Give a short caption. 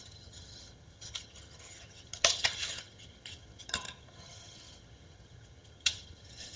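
Craft knife cutting through cardstock and foam board in short, irregular strokes, with a few sharper clicks of the blade.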